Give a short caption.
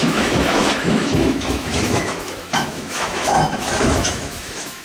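Footsteps scuffing and splashing over wet rock and shallow water inside a cave, with irregular knocks and scrapes. Brief indistinct voices come and go.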